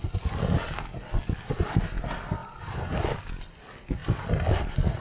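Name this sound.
footsteps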